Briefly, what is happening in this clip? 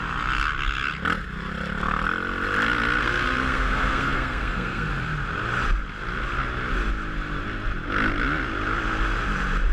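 Motocross bike engine on full race laps, its pitch climbing hard and dropping back again and again as the throttle is opened through the gears and chopped for jumps and corners. Wind rushes over the helmet-mounted camera throughout.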